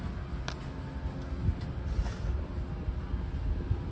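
Steady low rumble of background noise inside an aircraft cabin under maintenance, with a sharp click a little under a second in and a couple of fainter ticks later.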